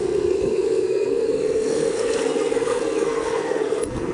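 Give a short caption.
A radio-controlled Land Rover Defender D90 scale crawler running through mud with a steady mechanical whine.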